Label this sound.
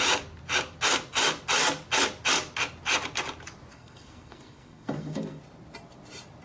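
cordless screwdriver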